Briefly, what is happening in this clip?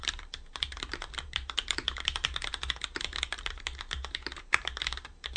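Steady, fast typing on a BAEBAE tenkeyless custom mechanical keyboard with lubed Cherry MX Nixie switches, an aluminium plate and GMK doubleshot keycaps: a dense run of keystroke clacks.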